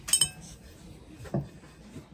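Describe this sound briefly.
Tableware clinking and knocking during a meal.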